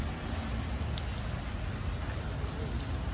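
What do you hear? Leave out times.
Light rain falling, with scattered drops ticking over a steady low rumble.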